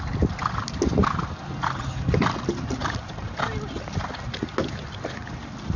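Hoofbeats of several horses cantering on a sand arena, an irregular run of dull thuds with a couple of sharper knocks about two and a half and four and a half seconds in.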